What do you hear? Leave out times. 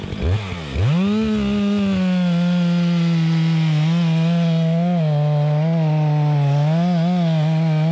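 STIHL chainsaw cutting into a pine trunk, running at full throttle with brief dips in engine speed.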